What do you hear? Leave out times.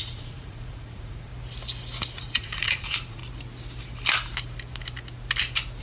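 Plastic parts of a Transformers Kingdom Voyager-class Blaster action figure being handled and transformed: a scattered run of sharp clicks and snaps as pieces lock into place, with plastic scraping on plastic between them.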